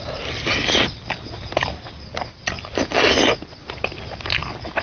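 Close-up eating sounds: biting and tearing into a chicken leg held in the hand, with wet chewing and small clicks between. The loudest bite comes about three seconds in, after a smaller one near the start.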